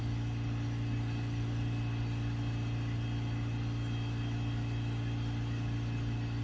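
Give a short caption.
Mark 7 Ford Transit diesel engine held steadily at its rev limit of just over 3000 RPM, a constant drone, blowing through the freshly cleaned diesel particulate filter.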